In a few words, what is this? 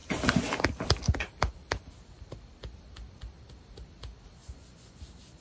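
fabric rustling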